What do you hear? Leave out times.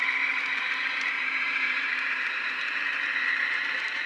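HO scale model diesel locomotives running with DCC sound, a steady diesel engine drone from their small onboard speakers.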